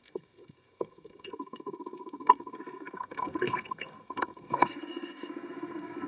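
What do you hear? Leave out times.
Sound recorded underwater by a camera: a steady low hum with constant crackling and clicking.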